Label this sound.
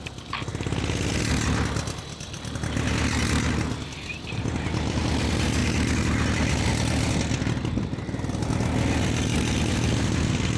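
engine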